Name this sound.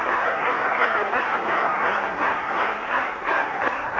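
audience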